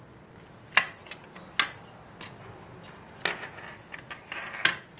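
Handling noise from a plastic graphics-card fan shroud and its USB cable: a handful of sharp, irregular clicks and knocks, the loudest about a second in and near the end, with a short rustle just before the last.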